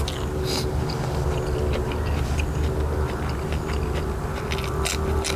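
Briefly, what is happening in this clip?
A person chewing and biting food close to the microphone, eating braised pork ribs with fresh vegetables.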